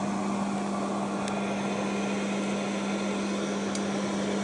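Cooling fan of a Kodak Carousel S-AV2000 slide projector running steadily with the lamp on: an even whir with a constant hum. Two faint ticks come about one and a half seconds in and near the end.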